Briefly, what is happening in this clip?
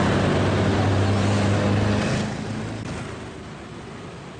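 Road traffic.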